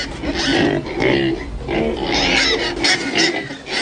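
Pigs oinking: a string of short calls one after another.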